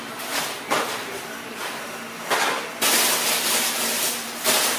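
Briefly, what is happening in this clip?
Small cardboard boxes and packets of groceries being picked up, shuffled and set down on a concrete floor.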